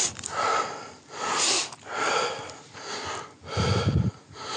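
A man breathing heavily and quickly, about seven loud breaths in five seconds, close to the microphone. There is a short low thump about four seconds in.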